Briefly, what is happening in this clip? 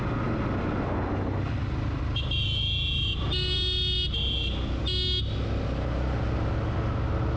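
Motorcycle riding along.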